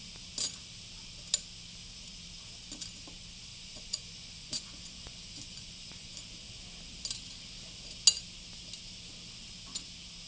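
Meiji Marble candy-coated chocolates clicking against a ceramic plate and against each other as they are picked up and slid off it: a dozen or so short, sharp clicks at irregular spacing, the loudest about three quarters of the way through.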